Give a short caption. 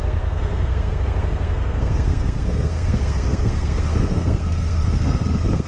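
Husqvarna Norden 901 parallel-twin engine running as the bike is ridden off-road, its pitch rising and falling with the throttle, over a steady low rumble of wind on the helmet microphone.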